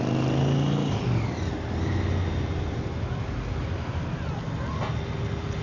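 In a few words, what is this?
car engine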